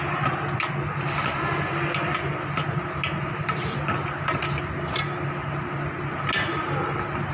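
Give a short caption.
Small metal clicks and knocks as a screw and nut are fitted by hand through the steel bracket of a bench frame.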